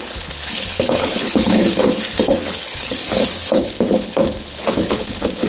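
Onion, garlic and ají mirasol and ají panca paste sizzling gently in oil over low heat in a metal pot, with a wooden spoon stirring and scraping, giving frequent short scrapes and knocks against the pot bottom.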